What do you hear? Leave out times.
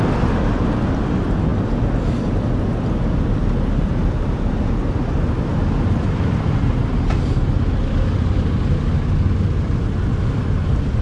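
Steady city road traffic: car and van engines and tyres, with a continuous low rumble.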